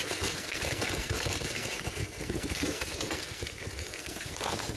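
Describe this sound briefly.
Continuous rattling and knocking of a bike jolting over a rough dirt trail, with wind and brush noise over the microphone.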